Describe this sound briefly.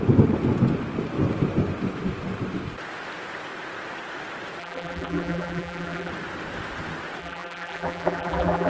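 Thunder rolling over steady rain.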